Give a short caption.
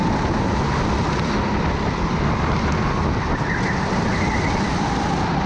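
Racing go-kart heard onboard at speed, its motor's pitch rising and falling again and again through the corners over a steady rush of road and wind noise.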